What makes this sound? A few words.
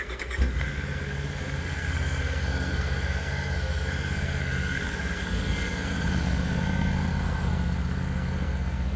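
motorcycle engine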